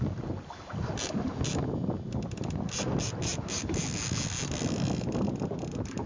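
Lever-drag fishing reel's drag buzzing as a hooked halibut takes line: a few short spurts, then a longer steady run from about four seconds in, over wind on the microphone.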